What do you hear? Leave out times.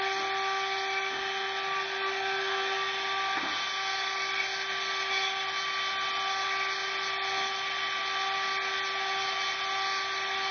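Machining spindle of the ARROW parallel-kinematic robot running steadily as it cuts a workpiece, a constant whine of several tones over a hiss.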